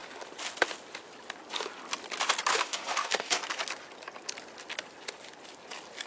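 Thin creek ice and crusted snow crunching and cracking underfoot: irregular sharp cracks and crackles, thickest around the middle.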